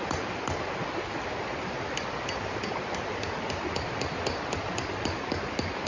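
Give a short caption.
A shallow river rushing steadily.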